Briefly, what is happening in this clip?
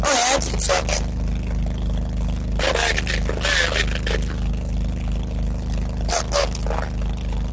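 1980 Case 480D backhoe's engine running steadily, heard from the operator's seat.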